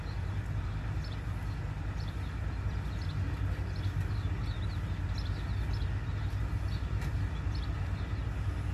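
Diesel engine of a container truck idling steadily, a continuous low rumble, with short high chirps scattered over it.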